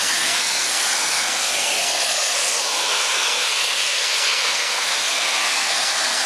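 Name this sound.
steam locomotive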